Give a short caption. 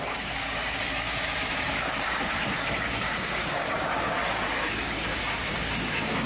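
Pressure-washer lance spraying a high-pressure jet of hot water onto a muddy truck chassis and wheel area: a steady hiss of spray striking metal.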